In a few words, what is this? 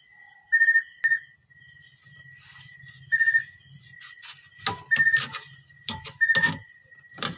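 bamboo carving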